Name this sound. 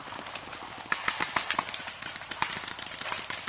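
paintball gun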